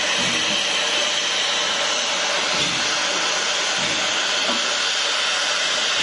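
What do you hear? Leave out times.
Steam hissing steadily from a valve on top of the FS 740.409 steam locomotive's boiler.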